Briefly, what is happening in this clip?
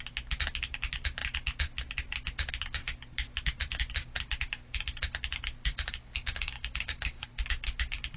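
Continuous fast typing on a TKC Portico68 Black Label mechanical keyboard with MMD Princess linear switches and Domikey Snaake Chaser double-shot ABS Cherry-profile keycaps: a steady stream of keystrokes in quick succession.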